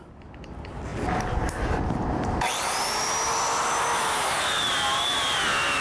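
Dewalt DW402 4.5-inch angle grinder switched on about two and a half seconds in, its motor whine climbing to full speed. From about four seconds in its 40-grit zirconia flap disc grinds steel, the whine dropping in pitch and wavering under load. Quieter handling noises come before the start.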